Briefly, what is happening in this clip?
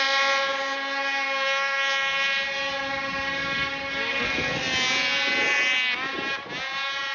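Snowmobile engine held at high revs, a steady high-pitched whine as the sled churns through deep snow.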